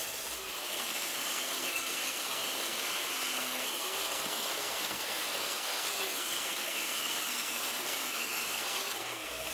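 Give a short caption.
Power saws cutting maple boards, a jobsite table saw and a Bosch sliding miter saw, each motor whining steadily as the blade runs through the wood.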